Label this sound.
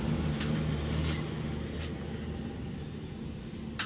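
vehicle engine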